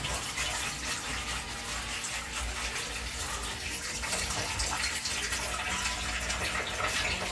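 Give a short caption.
Tap water running into a stainless kitchen sink while gloved hands wash something under the stream.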